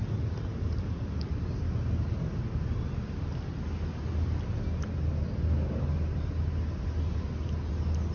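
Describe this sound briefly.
Steady low outdoor rumble, with a few faint ticks over it.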